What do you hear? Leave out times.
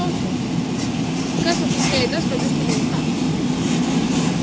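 A freight train of container wagons rolling past along the shore, a steady low rumble.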